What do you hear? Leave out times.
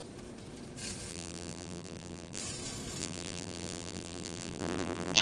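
A wood stove with a box oven on top, sizzling with a steady hiss, broken by a few sharp knocks and clicks.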